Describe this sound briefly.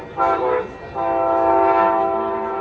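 Passenger train's multi-note air horn sounding.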